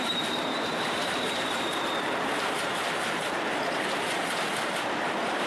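Train wheels running on the rails: a steady loud rumble of rolling stock, with a faint high wheel squeal that fades out about one and a half seconds in.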